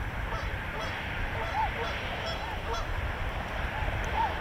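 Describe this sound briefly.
A gathering of swans calling: many short honking calls, one after another and overlapping, over a low rumble of wind on the microphone.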